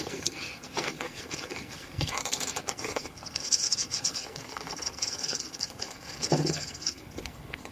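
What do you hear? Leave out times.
Marker nib rubbing on paper as shapes are coloured in, with faint scratchy strokes.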